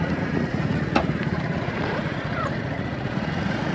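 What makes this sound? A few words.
ambient noise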